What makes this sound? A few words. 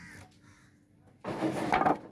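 timber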